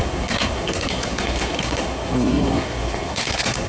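Plastic candy bag crinkling as it is handled and pulled open, in scattered crackles with a denser run of crinkling near the end.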